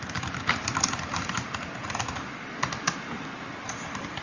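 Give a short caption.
Typing on a low-profile computer keyboard: runs of quick key clicks in bursts, with short pauses between them.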